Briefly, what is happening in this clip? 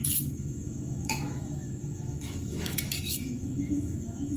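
A metal fork clinking against a ceramic bowl while tossing a grated papaya salad: several sharp, scattered clinks over a steady low hum.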